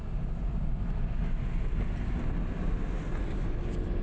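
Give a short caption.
Engine and road noise inside a moving vehicle's cab: a loud, steady low rumble.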